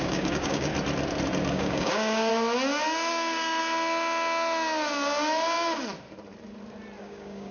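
Pro Extreme drag motorcycle engine doing a burnout. It runs rough and loud, revs up to a high pitch and holds it for about three seconds, then drops back to a much quieter idle about five and a half seconds in.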